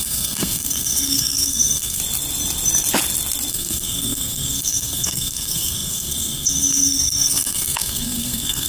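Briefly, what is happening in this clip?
Campfire burning low and crackling, with a few sharp pops.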